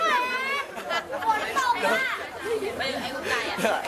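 A boy laughing loud and high-pitched in the first second, then children and adults chattering.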